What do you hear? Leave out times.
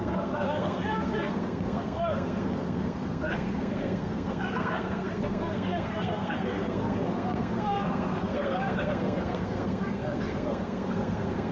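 Players and spectators shouting and calling out during a mini-football match, scattered short shouts over a steady background noise.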